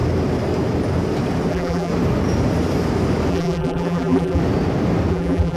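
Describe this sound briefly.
Loud, steady low rumbling noise with a faint hum, unbroken and without distinct strikes.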